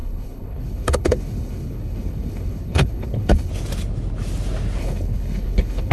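Car engine running low and steady, heard from inside the cabin while the car creeps in reverse to park. A few clicks and knocks of handling inside the car, the loudest a thump near the end.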